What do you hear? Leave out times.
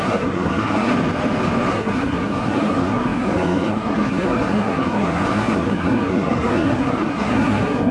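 Tram running along street tracks, heard from inside the car.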